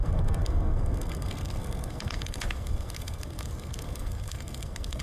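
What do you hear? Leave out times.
Low wind-like rumble.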